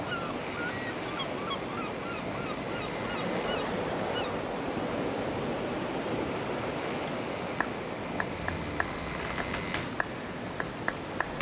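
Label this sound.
boat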